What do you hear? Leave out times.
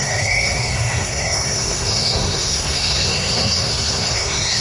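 Outdoor nature ambience: a steady high-pitched insect chorus, with scattered short bird chirps and whistles.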